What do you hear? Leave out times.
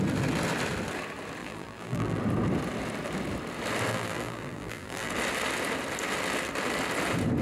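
Heavy rain falling steadily.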